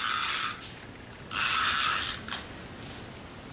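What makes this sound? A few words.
tape runner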